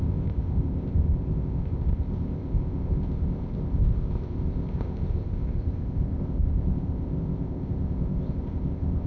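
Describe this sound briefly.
Cabin noise of an Airbus A320-200 taxiing: a steady low rumble from the engines at taxi power and the airframe rolling over the taxiway, with a faint steady whine above it.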